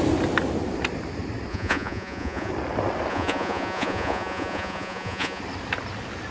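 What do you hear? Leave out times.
Small waves washing up a beach of rounded cobblestones.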